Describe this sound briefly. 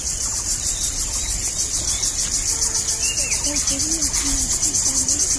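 Insects chirring steadily in a high, fast-pulsing buzz.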